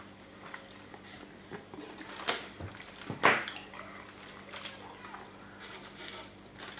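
Fork clicking and scraping against a foil-lined plastic takeaway tray as it is handled, with the foil crinkling; scattered sharp clicks, the loudest about two and a half and three and a half seconds in.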